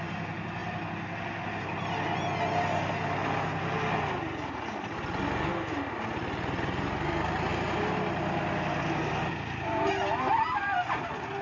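Diesel tractor engines running steadily as a front loader works, with the engine note changing about halfway through.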